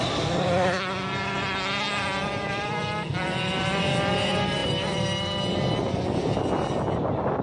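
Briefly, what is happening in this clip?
Several 85cc-class racing motorcycles circling a dirt flat track, their overlapping engines rising and falling in pitch as the riders roll off and open the throttle.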